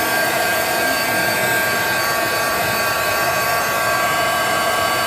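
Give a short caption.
Handheld craft heat gun running steadily, a constant blowing hum with a few steady tones. It is blowing hot air over vinyl stencil letters on a doormat to make them lie flat.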